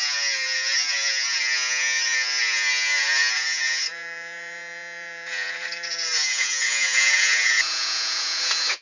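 Small handheld electric rotary tool with a cut-off disc running and cutting into a lamp socket; its whine wavers in pitch as the disc bites. About four seconds in it eases to a quieter steady whine, then cuts again and stops near the end.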